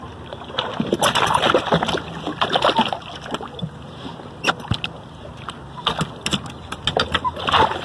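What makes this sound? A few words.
fish splash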